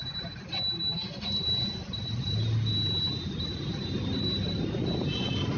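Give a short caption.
Busy city road traffic heard from a moving vehicle.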